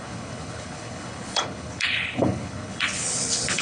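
Snooker shot: a cue tip striking the cue ball, then phenolic snooker balls clicking against each other and off a cushion. Four sharp clicks over about a second and a half, the first the loudest, with a duller knock among them and a few faint clicks near the end.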